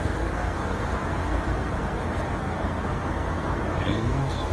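Airliner cabin noise in flight: the steady low rumble and hiss of the jet engines and the air rushing past the fuselage, with a single soft thump near the end.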